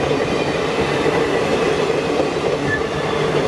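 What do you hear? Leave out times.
Passenger train hauled by an electric locomotive passing close by.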